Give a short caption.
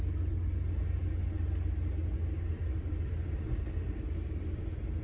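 1981 Toyota Carina heard from inside the cabin while driving.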